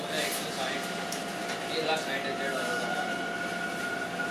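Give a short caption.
Bombardier T1 subway car running through the tunnel: a steady rush of wheel and running noise.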